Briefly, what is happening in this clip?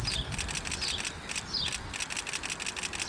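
Street sound on a handheld camera's microphone while walking: a low rumble of wind and traffic.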